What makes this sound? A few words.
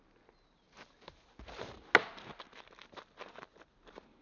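footsteps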